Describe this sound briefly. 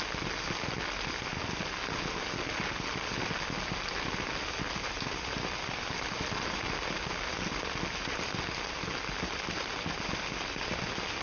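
Steady rain falling: an even hiss made of many small drop hits, unchanging in strength, with a steady high-pitched band running through it.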